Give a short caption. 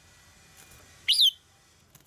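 Red-whiskered bulbul calling.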